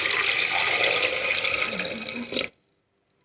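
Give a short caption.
Water poured from a pot into an aluminium pressure cooker, splashing onto dry penne and whole tomatoes.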